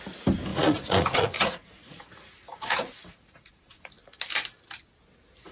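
Thin plastic clamshell donut packaging crackling and clicking as it is handled and opened and donuts are lifted out. A dense run of sharp crackles comes in the first two seconds, then scattered clicks.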